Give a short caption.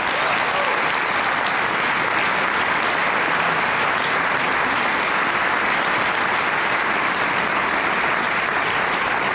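Audience applauding steadily.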